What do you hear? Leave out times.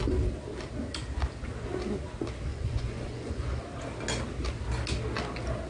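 A person chewing a mouthful of boiled beef tendon and fresh herbs, with scattered sharp mouth clicks and smacks at irregular intervals.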